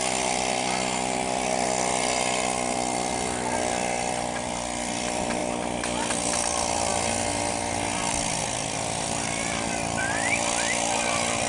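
ATV engine running at a steady speed, holding an even pitch, with one sharp click about five and a half seconds in.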